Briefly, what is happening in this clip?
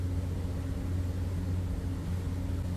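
A harbour ferry's diesel engine running steadily under way: an even low drone with a steady hum above it.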